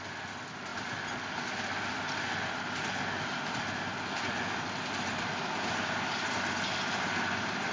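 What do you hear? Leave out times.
Massey Ferguson 6190 tractor pulling a Welger AP830 small square baler through straw: a steady, loud mix of engine and baler machinery noise.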